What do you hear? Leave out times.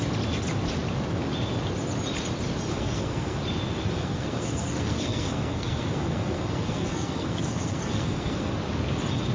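Small birds chirping.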